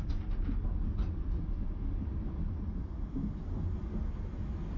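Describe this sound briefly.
Tram running along its track.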